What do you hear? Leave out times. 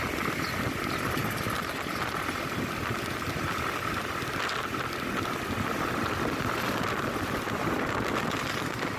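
Motorcycle riding on a paved road: engine and tyre noise under wind buffeting the microphone.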